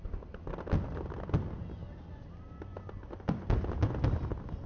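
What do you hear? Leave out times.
Fireworks display.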